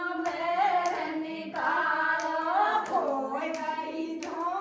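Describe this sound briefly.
Singing accompanied by hand clapping.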